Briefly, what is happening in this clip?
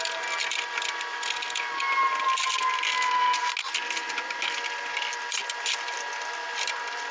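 Sporadic small clicks and metallic taps of a screwdriver and small loose parts as screws are backed out of a Suzuki GSX-R fuel pump assembly.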